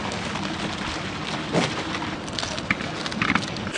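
Chicken deep-frying in hot oil in a large cauldron, a steady sizzle with crackling, with a few short knocks in the second half.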